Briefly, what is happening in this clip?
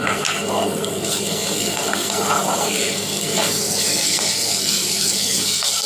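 Steady hissing of food cooking in a hot pan.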